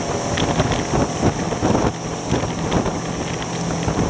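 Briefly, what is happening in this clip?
Outboard motor of a rigid inflatable boat running steadily at about 30 mph, under heavy wind buffeting on the microphone, with frequent short knocks from the hull running over the chop.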